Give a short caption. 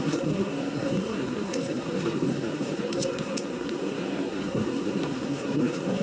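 Masking tape being handled, pressed down and torn on a small model car body, giving scattered small clicks and crackles over a steady low hum.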